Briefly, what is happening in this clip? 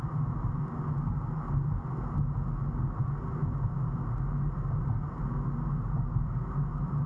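Steady low rumble of road and engine noise inside a car's cabin, driving at about 30–35 mph.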